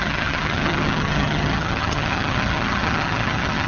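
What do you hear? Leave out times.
Massey Ferguson 385 tractor's four-cylinder diesel engine running steadily at low revs while the tractor creeps forward over wooden planks.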